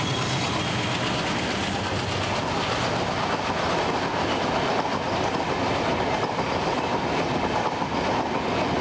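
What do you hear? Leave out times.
Indian Railways diesel locomotive approaching with its engine running.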